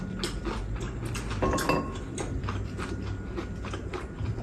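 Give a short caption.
Close-up mukbang eating sounds: people chewing and biting food, with many irregular wet smacks and sharp little clicks.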